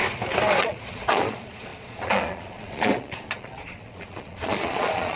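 Rustling of large black plastic garbage bags being handled up close, with several sharp knocks and thumps as the bags are moved.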